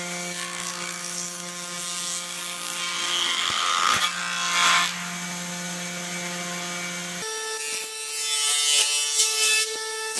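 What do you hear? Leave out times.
Woodshop jointer (surface planer) running with a steady hum while its cutter head planes an olive-wood board, rougher cutting noise coming and going as the board passes over the knives.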